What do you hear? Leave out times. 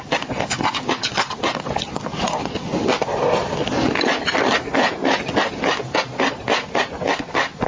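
Close-miked mouth sounds of chewing a mouthful of black tobiko (flying fish roe) with garlic cloves: a dense, steady crackle of tiny wet pops and clicks as the roe bursts between the teeth.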